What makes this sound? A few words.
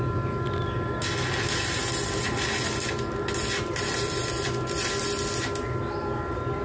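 machine hum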